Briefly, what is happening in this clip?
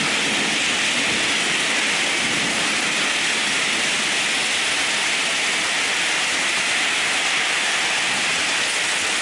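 Heavy rain pouring down steadily.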